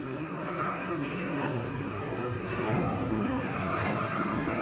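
Airbus A321XLR twin turbofan jet airliner flying overhead at climb power, its engine noise growing louder, with a high whine that slides slightly lower.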